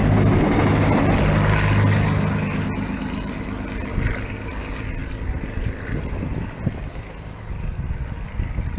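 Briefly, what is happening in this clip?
Vintage SNCF X 3800 'Picasso' diesel railcar approaching and passing, its diesel engine running with a steady low hum.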